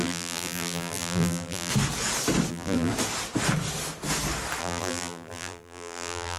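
Footsteps scuffing across a dusty, gritty cellar floor at a walking pace, with a small room's echo. They get quieter near the end.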